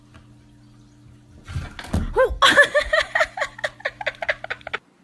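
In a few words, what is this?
laughter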